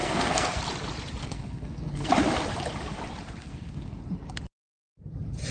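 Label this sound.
water splashing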